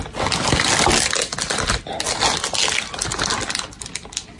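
Thin plastic packaging crinkling and rustling as it is handled and gathered up, irregular and stop-start, with small clicks and knocks.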